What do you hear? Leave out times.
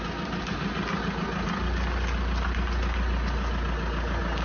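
VW Transporter T5 van's engine running steadily at low revs as the van reverses slowly.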